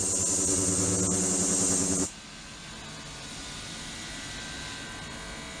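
Ultrasonic cleaning tank with submerged stainless-steel transducer boxes running in water: a loud steady hum made of many even tones with a high hiss over it. A little over one and a half seconds in it drops abruptly to a much quieter steady hum with a few thin tones.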